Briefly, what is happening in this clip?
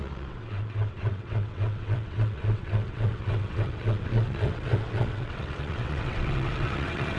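Lifted Chevrolet Silverado 2500HD's 6.6-litre Duramax V8 turbodiesel revved in short bursts while blowing black smoke.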